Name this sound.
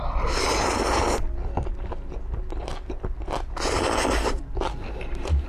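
noodle slurping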